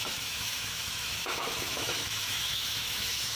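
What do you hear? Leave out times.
A steel spoon stirring and scraping onion-tomato masala with freshly added yogurt in a frying pan, over a steady sizzle of frying.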